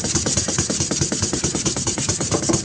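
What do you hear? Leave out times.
A cane clarinet reed blank rubbed by hand on sandpaper over flat glass, sanding it flat.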